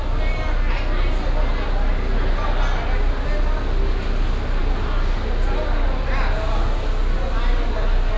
桃園客運總站, Taoyuan City - In the passenger station hall
In the passenger station hall, At the passenger terminal
Binaural recordings, Sony PCM D100+ Soundman OKM II